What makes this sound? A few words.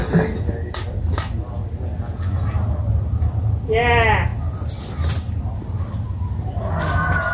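voices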